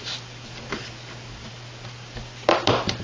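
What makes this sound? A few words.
small parts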